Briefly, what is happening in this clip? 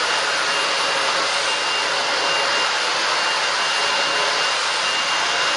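Shark IZ320EUT cordless vacuum running in handheld mode with its furniture brush, sucking up a mix of quartz sand, cat litter and breadcrumbs from a hard floor. It makes a steady rush of air with a thin high whine.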